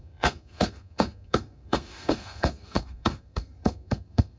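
A man clapping his hands in a slow steady clap, about fifteen sharp claps, the first the loudest, quickening slightly toward the end.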